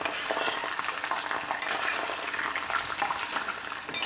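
Capers frying in hot oil: a steady sizzle with scattered small crackles as the wet capers burst open. A fine-mesh skimmer is stirring and lifting them out of the oil.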